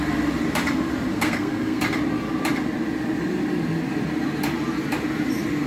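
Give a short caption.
Metal wire skimmer tapped against the rim of a deep-fry pan to shake off oil from freshly fried ta'meya.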